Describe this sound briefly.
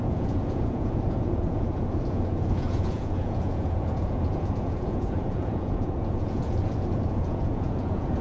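Dennis Dart single-deck bus in a bus simulator, its diesel engine running steadily with a low drone and road noise as it drives, heard from inside the saloon.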